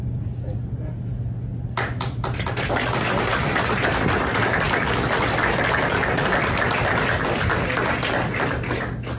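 Audience applauding: a few scattered claps about one and a half seconds in swell into full applause, which fades away near the end.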